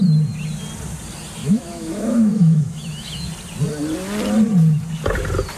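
Male lion roaring: three long calls about two seconds apart, each rising and then falling in pitch. A bird chirps faintly now and then.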